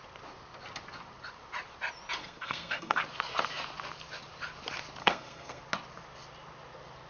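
Poodle panting as it runs, with quick, irregular scuffs and clicks of its paws on stone and gravel; the loudest, a sharp click, comes about four and a half seconds in.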